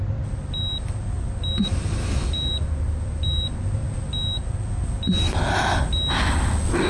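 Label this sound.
patient monitor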